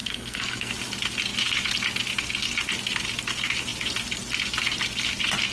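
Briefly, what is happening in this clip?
Chicken-wrapped scotch eggs deep-frying in a pot of oil on lowered heat: a steady crackling sizzle of bubbling oil, with a few short clicks now and then.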